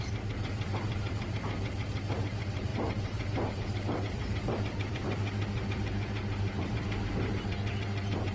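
A steady, low engine-like hum running evenly, with faint regular knocks about every half second.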